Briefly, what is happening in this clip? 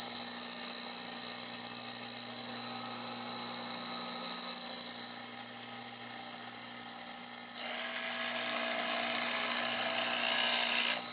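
Old J.A. Fay & Egan drill press running, its electric motor giving a steady hum.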